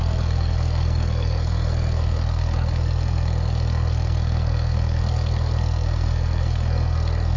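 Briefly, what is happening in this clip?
Cessna 172S's four-cylinder Lycoming piston engine and propeller, heard from inside the cabin, running with a steady, unchanging low drone.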